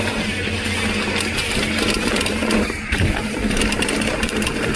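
Industry Nine rear hub's freehub buzzing as the mountain bike coasts: a rapid, fairly steady ratcheting buzz from the pawls clicking over the many engagement points.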